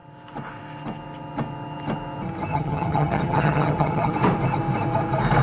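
Printrbot Simple Metal 3D printer running a print: its stepper motors whine in several steady tones that shift in pitch with each move of the print head, getting louder after the first couple of seconds.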